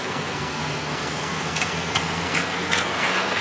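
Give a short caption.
Cars and pickup trucks driving through standing floodwater, with tyres hissing and throwing spray over the hum of their engines.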